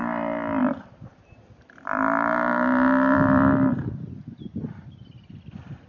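Cape buffalo bellowing in distress as lions hang on its hindquarters: one long, moaning call that ends about a second in, then a second, louder call lasting nearly two seconds.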